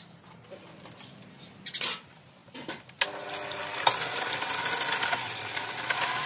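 Electric hand mixer switching on with a click about three seconds in and running steadily, its beaters creaming butter and sugar in a glass bowl. Before it, a few soft hissing pours of sugar into the bowl.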